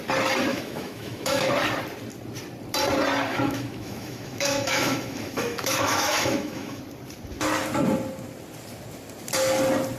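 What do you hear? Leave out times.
A long-handled metal ladle scraping and knocking against a large metal cooking vessel as a big batch of vegetables is stirred.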